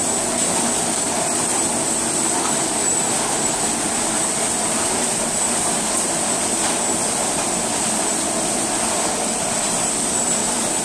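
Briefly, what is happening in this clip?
Red snow crab processing machinery running: a conveyor and a large rotating drum give a steady, dense mechanical din with a constant high-pitched whine over it.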